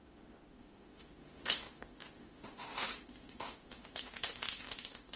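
Foil booster pack wrapper crinkling as it is handled: a couple of separate rustles, then a busy run of quick crinkles over the last couple of seconds.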